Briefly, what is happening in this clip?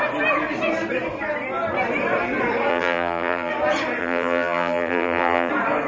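Many guests talking at once: a steady babble of overlapping conversation, with no single voice standing out.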